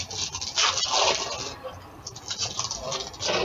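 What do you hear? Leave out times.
Foil trading-card pack wrapper crinkling as it is torn open, and cards sliding against each other as they are handled. This comes in two bursts of rustling.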